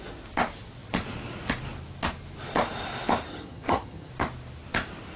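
A soft fist tapping steadily on the outer thigh, about two knocks a second, as self-massage of the IT (iliotibial) band.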